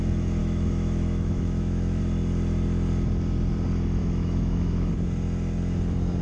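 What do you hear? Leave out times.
CFMoto CForce 550 ATV engine running while riding a dirt track.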